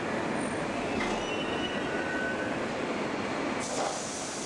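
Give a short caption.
81-760/761 'Oka' metro train coming to a stop at a platform, with short faint squeals from the brakes and wheels.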